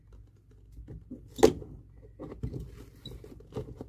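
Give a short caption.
Glued rubber sole guard being pulled off a leather shoe sole with pincers: the glue bond giving way in a run of small crackling tears. One sharp click.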